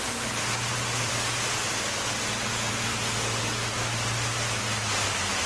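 Large diesel truck's engine pulling with a steady low drone as its wheels churn through deep mud, under a loud rushing noise; the drone eases a little before the end.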